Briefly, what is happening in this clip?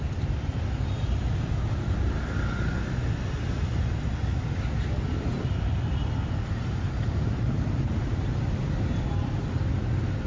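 City street traffic: a steady rumble of passing vehicles.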